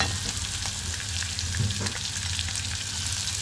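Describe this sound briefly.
Sliced onion, garlic and ginger sizzling in hot oil in a small pot, stirred with a ladle that scrapes and taps against the pot.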